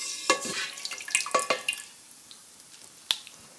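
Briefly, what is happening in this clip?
A slotted nylon spatula knocks and scrapes inside a stainless steel stockpot of broth as dried mushrooms are fished out, and broth drips back into the pot. A ringing clang opens it and a few sharp knocks follow.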